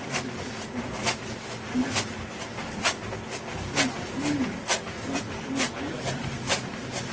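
A person doing jumping jacks in sneakers on a foam exercise mat: a sharp tap about once a second as the feet land, with short low grunts of effort between the taps.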